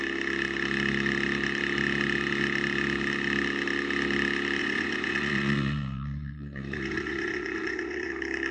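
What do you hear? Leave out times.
Motorcycle engine and wind noise at highway speed.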